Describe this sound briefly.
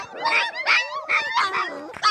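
A litter of hungry German Shepherd puppies whining and yelping all together, many high-pitched cries overlapping.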